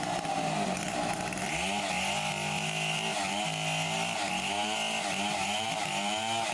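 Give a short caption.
Chainsaw cutting through a log without a break, its engine note rising and falling as the chain bites into the wood and eases off.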